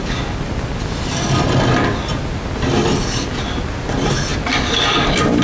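A sharpening stone is stroked by hand along the edge of a Gerber multi-tool's knife blade held in a clamp. It makes a gritty rasping scrape in several separate strokes, with short gaps between them.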